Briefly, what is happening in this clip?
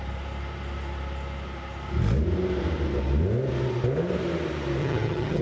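1995 Jaguar XJR X300's supercharged 4.0-litre straight-six, heard through a stainless steel sport exhaust.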